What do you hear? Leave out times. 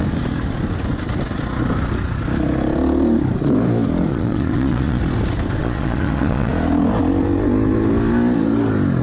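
KTM 350 SX-F's single-cylinder four-stroke engine under riding load, its revs climbing and dropping again and again as the rider works the throttle and gears.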